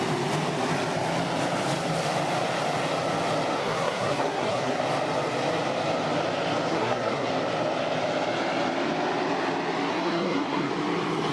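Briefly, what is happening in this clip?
A field of non-winged USAC sprint cars racing on a dirt oval, their V8 engines running hard together in a steady, loud din. The engine pitch swells and falls as the cars go down the straights and through the turns.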